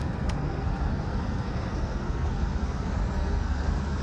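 Steady low rumble of wind buffeting the microphone, with two faint clicks about half a second in.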